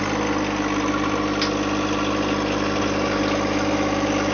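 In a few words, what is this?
tractor engine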